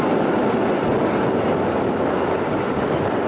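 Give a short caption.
Loud, steady machinery noise aboard a car ferry.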